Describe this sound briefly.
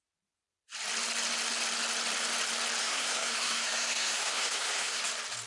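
Electric hand mixer with a whisk beater running at a steady speed, whipping egg whites and sugar toward stiff peaks.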